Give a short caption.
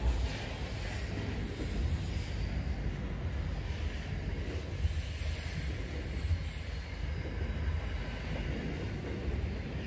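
Container freight train's wagons rolling past at speed: a steady low rumble of wheels on rail. Brief high wheel squeals and hisses come several times.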